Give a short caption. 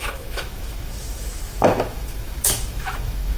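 Light, scattered taps and clicks of a paintbrush and paint bottle being handled.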